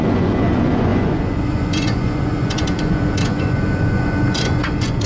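Metal parts clinking: short sharp clicks, a few in quick clusters, starting about one and a half seconds in, as a dry gas seal cartridge is worked along steel guide rods onto a centrifugal compressor shaft, over steady workshop noise with a faint hum.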